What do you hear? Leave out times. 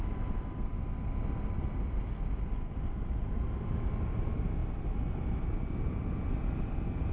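Honda ST1100 V4 sport-touring motorcycle cruising at a steady speed: a dense, even rush of wind and road noise with the engine's faint steady hum beneath.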